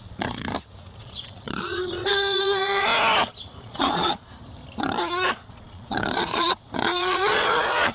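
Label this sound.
sheep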